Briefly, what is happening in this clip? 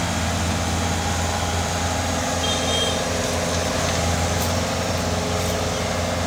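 Bobcat S450 skid steer loader's diesel engine running steadily under work as the loader scoops soil, drives and raises its bucket, giving a deep, even hum.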